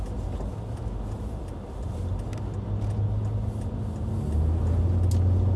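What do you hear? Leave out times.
Car engine and tyre noise heard from inside the cabin while driving on packed snow.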